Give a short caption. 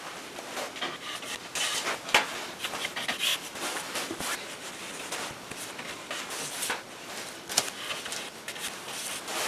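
Bristle brush stroking over a wooden board, brushing on a coat of shellac: irregular soft scraping strokes, a few of them louder.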